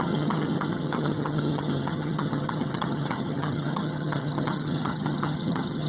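Small motorcycle engines running together in a group ride, a steady engine drone from the riders all around. Short sharp ticks come several times a second over it.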